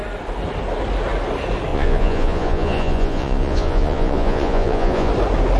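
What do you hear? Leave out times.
Subway train running.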